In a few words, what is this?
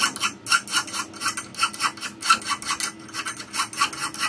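file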